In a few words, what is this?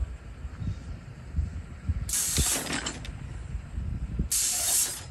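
turning targets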